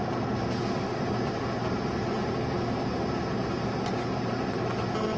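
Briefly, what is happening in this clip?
Steady low mechanical hum of room background noise, like a ventilation fan, with a few faint clicks.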